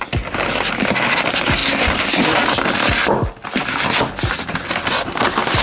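Rustling and scraping with scattered soft knocks and thumps from the cardboard collector box and its plastic packaging being handled.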